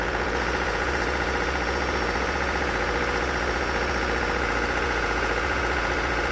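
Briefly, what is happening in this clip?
Cat skid steer's diesel engine starting.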